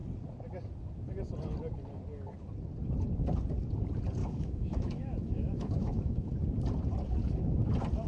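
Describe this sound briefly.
Wind buffeting the microphone of a camera on an open boat.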